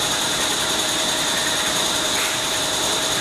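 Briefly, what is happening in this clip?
Paper rope making machine (model HZT-A) running steadily, its twisting heads and drive turning with a constant mechanical whir and several steady high tones. A few faint clicks come through now and then.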